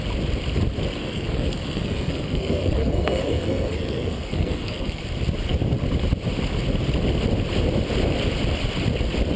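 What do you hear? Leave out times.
Strong wind buffeting the microphone over water rushing and splashing along the hull of a heeled sailboat.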